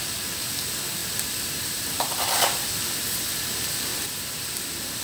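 Potatoes and onion frying in a pan on a gas stove: a faint, steady sizzle, with a couple of light taps a little over two seconds in.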